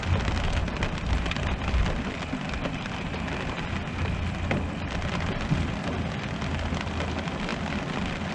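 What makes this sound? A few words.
rain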